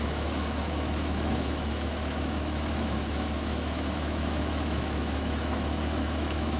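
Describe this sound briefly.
Massey Ferguson tractor engine running steadily, powering a Dashmesh paddy thresher whose drum whirs and rattles as it threshes rice.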